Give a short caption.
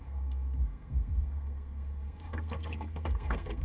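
Handling noise from air-suspension hoses and wiring being worked by hand.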